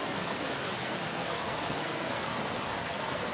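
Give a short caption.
Shallow mountain stream rushing over rocks and riffles, a steady hiss of running water.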